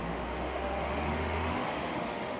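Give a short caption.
City buses moving close by, their engines running and swelling as they pass.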